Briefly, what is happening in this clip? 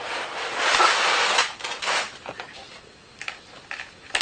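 Handling of a plastic worm bin: a quick run of clicks and knocks.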